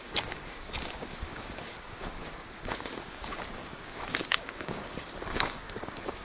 大竹溪, 達仁鄉台東縣 - Follow the Aboriginal Hunters
Stream sound, Follow the Aboriginal Hunters walking along the old trail, Footsteps, goat